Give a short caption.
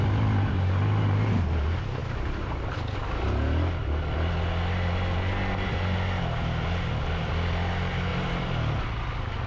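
Motorcycle engine running at low revs, its pitch shifting up and down in steps, over a steady rushing noise of wind and tyres.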